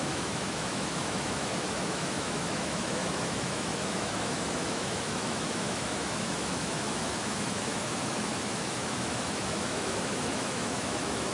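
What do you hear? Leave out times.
Steady rush of churning, splashing water from the jets and pouring spouts of thermal spa pools.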